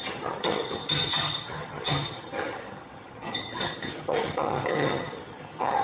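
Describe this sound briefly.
Adjustable wrench clinking and scraping on brass fittings while a braided stainless-steel water heater supply line is tightened.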